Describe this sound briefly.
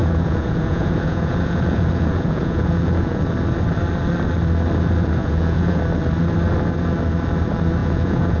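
Blade 350 QX quadcopter's four brushless motors and propellers running steadily, heard from the camera mounted on the drone itself: a loud, even buzzing hum of several tones that waver slightly in pitch.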